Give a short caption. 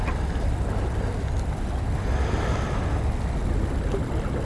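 Steady wind rumble on the microphone.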